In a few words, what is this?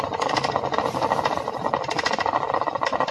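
toy propeller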